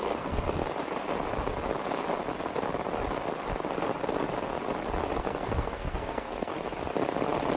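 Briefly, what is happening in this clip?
Heavy rain falling steadily on a wet road: a dense, even hiss.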